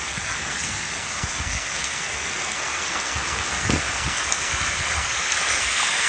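Heavy rain pouring down steadily, a downpour hissing on the street, trees and balcony, with one short low thump about four seconds in.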